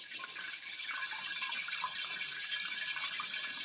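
Water churning and splashing steadily in a glass round-bottom flask, whipped into a bubbly vortex by an overhead stirrer that a hand-blender's DC permanent-magnet motor drives at high speed, near its 30-volt top setting, which is a little bit hectic.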